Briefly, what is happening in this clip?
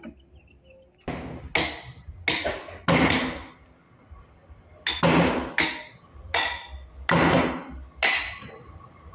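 Heavy steel lifting chains clanking as they are hauled and dropped over a log. About ten sharp, ringing metallic clanks come in two bursts.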